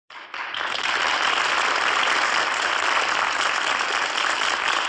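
Studio audience applause: dense, steady clapping that starts a moment in and reaches full strength within the first second.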